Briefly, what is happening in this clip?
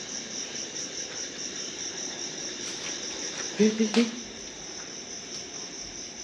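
Crickets chirping in a steady, rapidly pulsing chorus.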